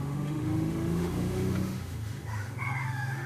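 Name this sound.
rooster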